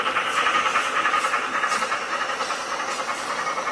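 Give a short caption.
N gauge model steam locomotive and goods wagons running on the layout's track.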